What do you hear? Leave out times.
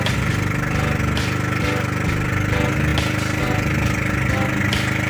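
Small engine of a motorized outrigger boat (bangka) running steadily under way, at an even pitch.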